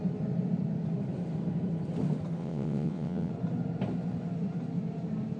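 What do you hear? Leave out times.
Alexander Dennis Enviro 300 bus with a Voith automatic gearbox accelerating.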